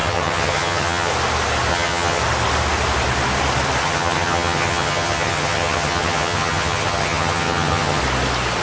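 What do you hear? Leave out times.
Shallow rocky forest creek running over stones.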